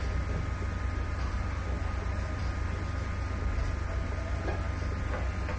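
A loud, steady low mechanical rumble with a faint steady high tone above it.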